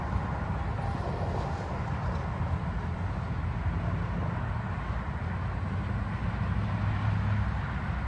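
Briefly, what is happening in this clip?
Wind buffeting the microphone outdoors.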